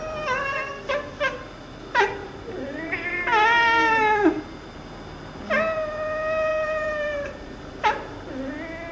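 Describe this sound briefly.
Oriental Siamese cats chattering and meowing at birds they are watching: a string of short chirping meows and bending calls.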